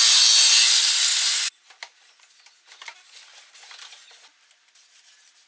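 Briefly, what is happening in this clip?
Sandpaper rubbed by hand along the edge of a solid wooden bird feeder.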